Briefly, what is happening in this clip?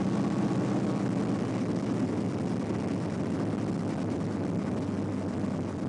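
Car engine and road noise heard from inside the cabin while driving, a steady loud drone.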